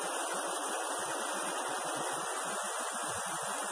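Steady, even rushing of a river running over stones.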